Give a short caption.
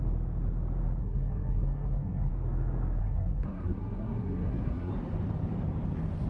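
Outdoor waterfront noise with wind on the microphone, broken by several cuts.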